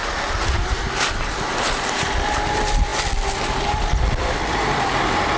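Lada 4x4 (Niva) engine working under load in first low-range gear as the car climbs a loose sandy slope, its wheels digging into the sand, with a faint whine over the steady rumble. First low is not enough: the car bogs down in the sand.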